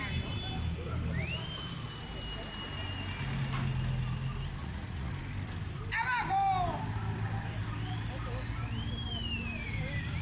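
Steady street traffic rumble with a loud shouted voice about five and a half seconds in. Thin high glides sound twice, one rising and holding for a few seconds, one rising and falling near the end.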